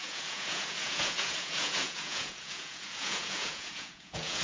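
Clear plastic packing bag rustling and crinkling as it is pulled off and gathered up by hand, with a brief lull about four seconds in.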